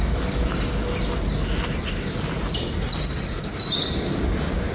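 A songbird sings a short phrase of quick high notes about three seconds in, over a steady low rumble of wind on the microphone.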